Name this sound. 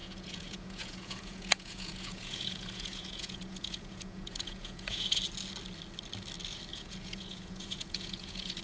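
katydid chewing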